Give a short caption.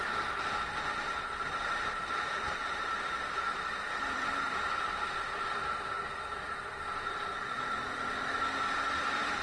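Honda MSX125's single-cylinder four-stroke engine running under way, with wind and road noise rushing over a microphone on the moving bike. Its pitch rises briefly a few times as it pulls between corners.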